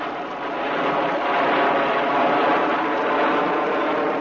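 Jet airliner passing low overhead, its engine noise a dense steady rush that swells to its loudest around the middle and eases slightly toward the end.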